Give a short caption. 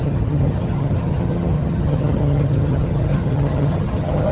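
Steady low rumble of a 1925 W2-class electric tram running along its track.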